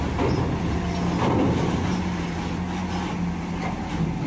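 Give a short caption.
Heavy trailer trucks' diesel engines running at low revs while boarding a ferry, with repeated metallic clanks and rattles as the wheels cross the steel loading ramp.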